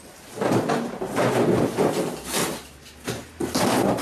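Cardboard shipping boxes scraping and sliding as they are shifted, and cardboard and plastic wrapping rustling as hands dig into an opened box. It comes as a string of irregular scrapes and rustles.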